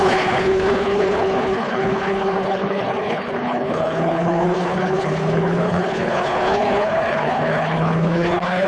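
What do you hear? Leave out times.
DTM touring cars (Audi A4 and Mercedes C-Class) with their 4.0-litre V8 engines running hard on the circuit. Several engine notes rise and fall as the cars accelerate, shift gears and pass, over one steady held engine note.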